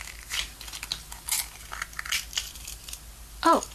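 Small sharp plastic clicks and light scraping, several scattered ticks, as a miniature plastic bento-box toy is handled and its cardboard sleeve and lid come off.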